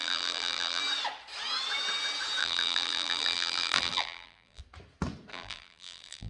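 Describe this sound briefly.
A cordless drill drives a Malco Turbo Shear attachment through sheet metal, giving a steady high motor whine with a chattering cut. Its pitch steps up a few times as the drill comes up to speed.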